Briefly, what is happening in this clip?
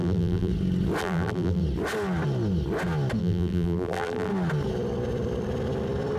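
BMW S1000RR inline-four through an Austin Racing aftermarket exhaust, revved while standing. It idles steadily.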